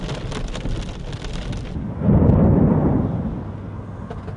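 Rain hitting a car's windshield with road noise, then, a little over two seconds in, a loud clap of thunder that rumbles and slowly fades.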